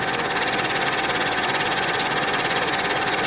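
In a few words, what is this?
machine hum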